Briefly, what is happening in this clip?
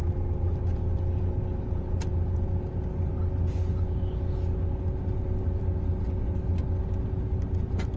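A car in motion at road speed: a loud, steady low rumble of road and engine noise with a droning tone.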